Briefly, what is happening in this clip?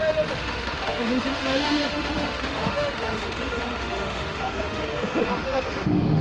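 Truck engines running, with people talking in the background.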